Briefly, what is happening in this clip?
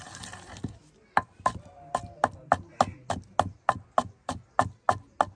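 Long wooden pestle pounding green chillies in a mortar.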